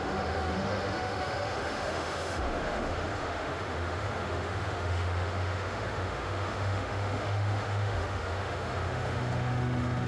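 Shallow river running over stones: a steady rush of water with a low rumble underneath.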